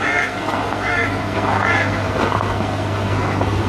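A bird calling three times, short arched calls about a second apart, over a steady low hum.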